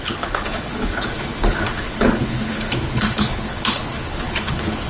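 Irregular small clicks and taps of metal parts and a small screwdriver on the tube chassis of a B&K Precision E-200D RF signal generator as it is worked into a tight-fitting cabinet. A few sharper clicks come in the middle of the stretch.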